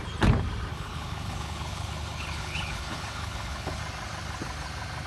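A car door shut with one solid thump about half a second in, then the 2013 Volkswagen Eos's 2.0-litre turbo four-cylinder idling steadily.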